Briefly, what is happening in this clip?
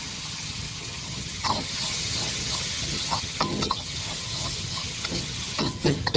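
Diced vegetables sizzling in a hot wok, with a steady hiss, as a metal ladle stirs and scrapes them. A few knocks of the ladle on the wok.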